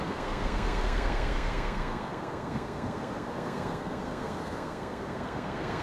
Funchal, hotel district, pier - crevice in the pier floor
recording of the insides of a hollow, concrete pier. microphones very close to a small opening in deteriorated concrete. the pulsing swish sound is made by air being pushed by the big waves through the small crack. muffled conversations.
Funchal, Portugal